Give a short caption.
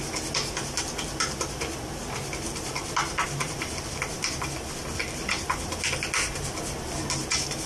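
Razor scraping through stubble in short, irregular strokes, each a small crackling click.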